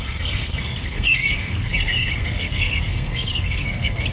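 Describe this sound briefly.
Nature ambience of a rapid, even, high-pitched chirring, like insects, with many short bird chirps over it and a steady low rumble underneath.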